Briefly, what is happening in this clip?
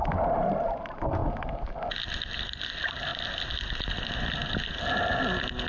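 Sound from a snorkeller's action camera in and at the sea: muffled rushing and bubbling water underwater.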